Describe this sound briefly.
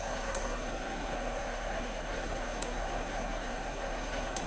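Steady microphone hiss with a low hum, and five faint computer-mouse clicks spread across it.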